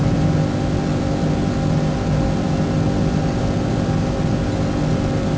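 A car engine idling with a steady hum and a hiss underneath, even and unchanging throughout.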